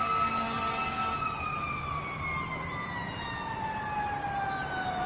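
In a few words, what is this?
fire engine siren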